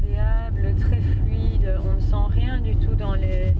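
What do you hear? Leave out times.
Steady low rumble of road and drivetrain noise inside the cabin of a moving Mercedes E 300 de plug-in diesel hybrid saloon, with people talking over it.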